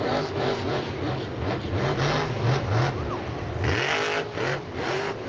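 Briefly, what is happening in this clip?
Great Clips Mohawk Warrior monster truck's supercharged V8 revving hard in repeated surges, its pitch climbing and falling as the throttle is stabbed and released.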